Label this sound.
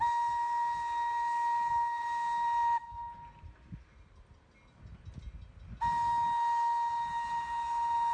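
train whistle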